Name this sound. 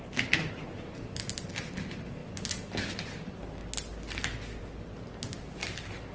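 foam mat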